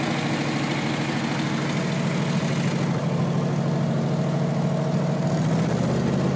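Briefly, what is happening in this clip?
Engine of a 1950s Cranvel Wombat self-propelled backhoe running steadily at idle.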